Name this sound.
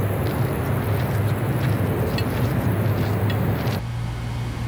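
rushing noise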